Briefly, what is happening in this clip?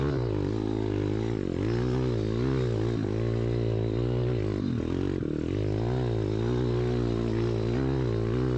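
Pit bike's single-cylinder four-stroke engine pulling hard under throttle as the bike climbs a steep dirt trail, heard from on the bike. A little light clattering comes first.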